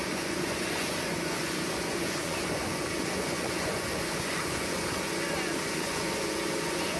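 Motorboat engine running steadily at speed while towing a water-skier, with the rush of the wake and wind.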